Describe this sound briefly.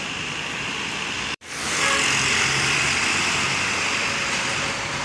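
Busy city road traffic: trucks, cars and motorcycles passing with steady engine and tyre noise.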